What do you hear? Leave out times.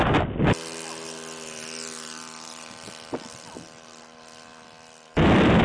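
A radio-controlled model airplane's engine droning at a steady pitch and fading as the plane climbs away.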